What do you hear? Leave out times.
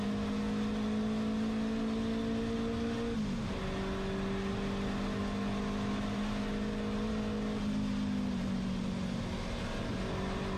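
Renault 5 Turbo 2's mid-mounted turbocharged four-cylinder engine at racing revs, heard from inside the cabin.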